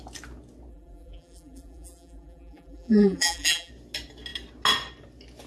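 A quiet pause while a woman chews a bite of cake. About three seconds in there is a short murmured 'mm', then three sharp clinks or clicks over the next two seconds, the last the loudest.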